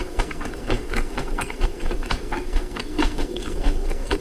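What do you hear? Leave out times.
Close-miked eating: chewing and crunching of noodles and fresh kimchi, with wet mouth clicks throughout.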